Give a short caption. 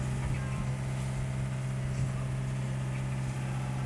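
A sailboat's inboard engine running steadily, heard from inside the boat's enclosed cockpit as a constant low hum with an even drone.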